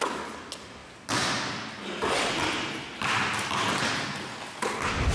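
Basketballs thudding one after another on a hard court, each hit followed by an echoing tail. A deep low rumble comes in near the end.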